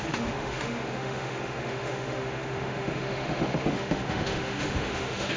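A steady low hum in the room, with a few faint small ticks.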